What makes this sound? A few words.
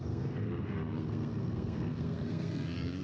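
motorcycle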